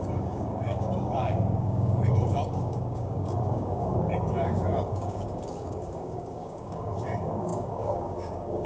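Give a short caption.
Men's voices talking at a distance over a steady low mechanical hum.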